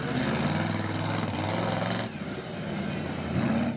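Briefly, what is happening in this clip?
Lifted Chevy Blazer's engine revving up and down over and over as the truck works through a mud and obstacle course.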